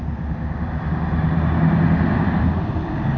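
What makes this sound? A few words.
truck engine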